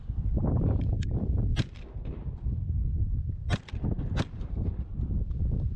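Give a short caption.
Wind gusting over the microphone in uneven low rumbles, rising and falling over the whole stretch.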